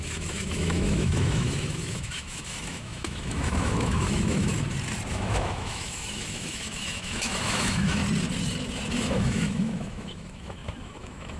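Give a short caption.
Plastic dashboard trim being handled and fitted inside a car, giving a few sharp clicks, over a low, uneven rumble.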